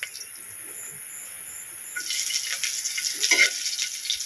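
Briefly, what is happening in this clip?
Sliced onions sizzling in hot oil in a metal wok, with a metal spatula scraping and tapping against the pan again and again as they are stirred.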